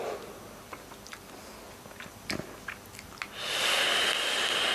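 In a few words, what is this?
vape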